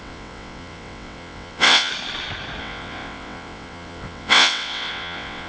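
Two rifle shots about two and a half seconds apart, each a sharp crack followed by a ringing echo that dies away within about a second.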